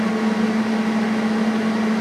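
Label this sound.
welder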